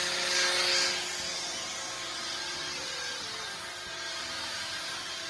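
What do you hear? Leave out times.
Handheld leaf blower running steadily: a rush of air over a steady motor hum.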